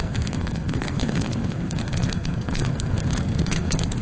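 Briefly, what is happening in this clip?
Wood fire burning: irregular crackles and pops of burning logs over a low steady rumble of the flames.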